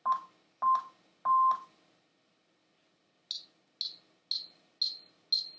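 Demonstration pure sine-wave tone blips, about two a second, each a little longer than the one before: a series near 1 kHz ends about one and a half seconds in, and after a pause a higher-pitched series near 4 kHz begins about three and a half seconds in.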